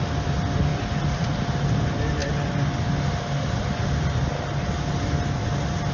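Car ferry's engines running steadily underway: a continuous low drone with a thin steady whine above it.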